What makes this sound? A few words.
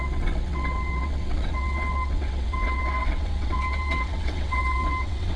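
excavator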